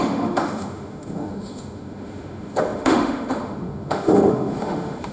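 A few sharp clicks and light knocks at irregular intervals: one at the start, a pair near the middle, and the loudest about four seconds in.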